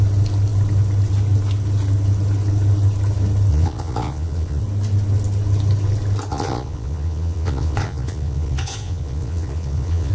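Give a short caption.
Curry with curd on it simmering in an aluminium pot over a steady low hum, with a few sharp clinks of a metal spoon on the pot.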